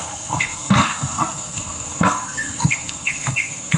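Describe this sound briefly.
White decorative pebbles clicking against one another as they are set in place by hand.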